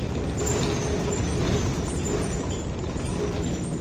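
Cabin noise of a moving New Flyer XN40 natural-gas city bus: steady engine and road rumble with faint high ticks and rattles, easing slightly past the middle.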